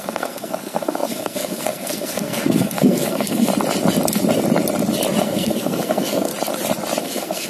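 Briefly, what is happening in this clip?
Pot of fish paksiw simmering over a split-wood fire, with the fire crackling: a steady noise full of small pops and crackles.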